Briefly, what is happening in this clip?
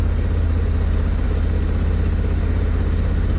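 Honda Africa Twin CRF1100L's parallel-twin engine running at low speed as the motorcycle is ridden.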